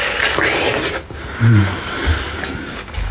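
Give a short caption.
A man chewing a mouthful of watermelon close to a phone's microphone.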